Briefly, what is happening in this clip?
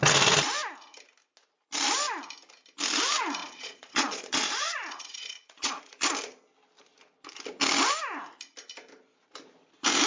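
Large pneumatic impact wrench (air wrench) hammering a heavy wheel's lug nuts loose in a dozen or so short bursts, each winding up and back down in pitch, with brief pauses between nuts.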